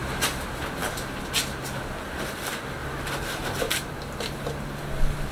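Paper towels crinkling and rustling as a brined raw chicken is patted dry, with a handful of separate sharp crackles. Near the end, a gust of wind rumbles loudly on the microphone.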